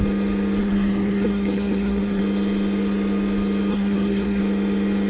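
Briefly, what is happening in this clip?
Wood lathe motor running with a steady hum. A chisel held against the spinning bowl scrapes back hardened white Milliput epoxy putty in several short spells of hissing.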